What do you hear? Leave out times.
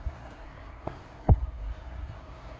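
Shallow river water rushing steadily over a rocky bed.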